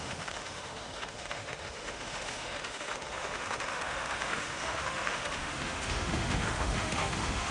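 Bicycle tyres rolling over a gritted, packed-snow path: a steady crackling crunch. Wind rumbles on the microphone, growing stronger in the last couple of seconds.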